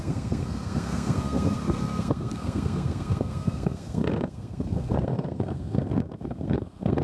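Wind buffeting the microphone of a phone filming from a moving vehicle: a loud, gusty, rumbling rush with road and traffic noise under it.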